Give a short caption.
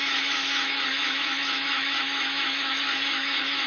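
Personal blender motor running steadily at full speed, blending oats and water into oat milk, with an even high whirr over a steady low hum.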